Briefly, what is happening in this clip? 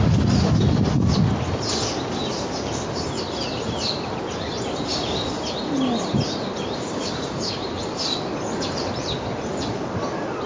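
Birds chirping in many short, high calls scattered throughout, over outdoor background noise.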